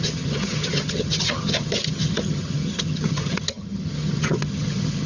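Soft rustling of bedding and a plush teddy bear being handled: scattered short scratchy noises over a steady hiss.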